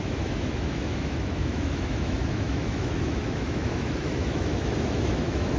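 Rough, stormy ocean surf: breaking waves making a steady low rumbling wash with no separate crashes standing out.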